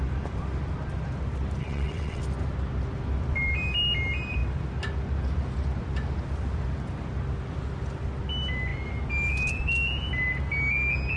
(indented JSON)
{
  "title": "Dunkerque Port, mystery audio device",
  "date": "2009-05-31 13:32:00",
  "description": "Mystery audio device in the Dunkirk port area.\nThis is what it looks like:\nAny idea what this could be?",
  "latitude": "51.05",
  "longitude": "2.37",
  "altitude": "1",
  "timezone": "Europe/Berlin"
}